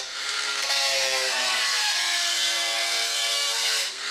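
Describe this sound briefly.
Electric angle grinder with a thin cut-off disc slicing slots into a car's factory sheet-metal body panel. The motor's whine sags in pitch as the disc bites into the metal and climbs back again, with several short breaks between cuts.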